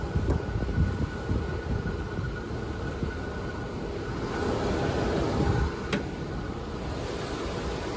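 A 2009 Mercedes GL450's V8 idling quietly under a low rumble of wind on the microphone. A sharp click about six seconds in is the hood latch being released.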